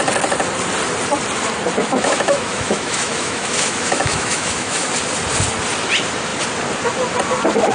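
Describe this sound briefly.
Chickens clucking in short, scattered calls.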